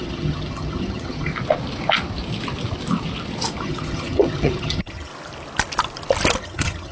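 Scattered short clicks and knocks over a faint, steady rush of running water from a mountain stream. The background changes abruptly about four and a half seconds in.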